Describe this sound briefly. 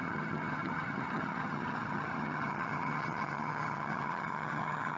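HO scale model diesel locomotive and freight cars rolling along the track, growing louder as they approach.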